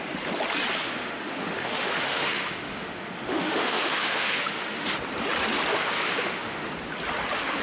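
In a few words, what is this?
waves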